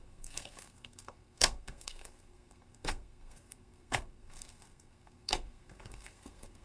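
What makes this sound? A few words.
slime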